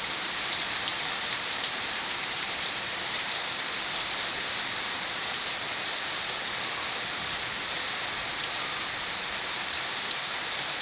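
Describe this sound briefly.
Rain falling steadily on the roofs, an even hiss with scattered ticks of single drops close by.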